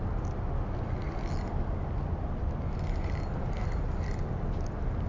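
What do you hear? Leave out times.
Spinning fishing reel being cranked to retrieve a lure, its handle and gearing making a soft mechanical whir with scattered short ticks, over a steady low rumble.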